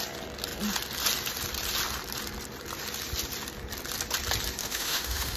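Small plastic bags of diamond-painting drills being handled and spread out, the plastic crinkling and rustling with small clicks throughout.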